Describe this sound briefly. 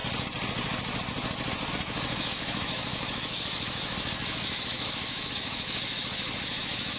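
Homemade belt-driven circular saw ripping a coconut-palm log lengthwise, its drive engine running steadily under a constant load.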